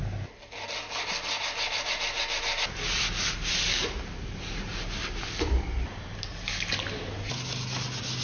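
Steel knife blade being hand-sanded with sandpaper: quick, even back-and-forth rasping strokes, which grow louder and coarser in the middle.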